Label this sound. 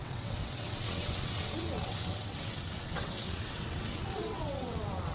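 frying pan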